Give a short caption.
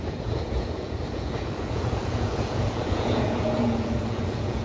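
Passenger train running at speed, heard from inside a coach at the open window: a steady rumble of wheels on the rails with occasional knocks.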